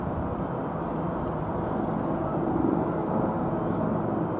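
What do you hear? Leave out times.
Military helicopter flying at a distance.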